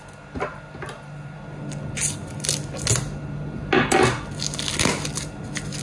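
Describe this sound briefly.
Product packaging being handled and opened.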